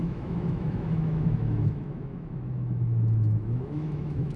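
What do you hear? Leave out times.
Audi TT mk2 engine heard from inside the cabin, accelerating hard with its pitch climbing.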